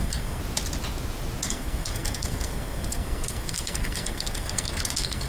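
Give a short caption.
Computer keyboard being typed on: a faint, irregular run of key clicks.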